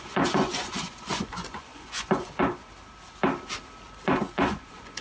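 Handling noise from a Bugaboo Fox carrycot frame and fabric: about eight short, sharp plastic clicks and knocks, several in quick pairs, as the fabric's sewn-in plastic rib is worked into the frame's groove.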